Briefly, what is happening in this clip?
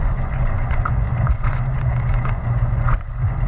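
Steady wind buffeting and road rumble on the microphone of a handlebar-mounted camera on a moving road bike, with a few faint clicks.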